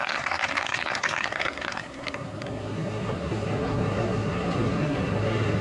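Crowd applause dying away about two seconds in, followed by a low rumble that swells steadily louder; near the end a marching band comes in with a sustained brass chord.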